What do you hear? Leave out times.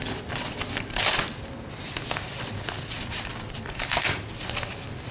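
Paper being torn by hand in a few short rips, with rustling and crinkling of paper between them.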